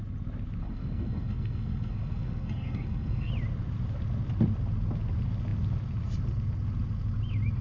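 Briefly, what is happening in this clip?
Small outboard kicker motor on an aluminium fishing boat running steadily at trolling speed, a constant low hum.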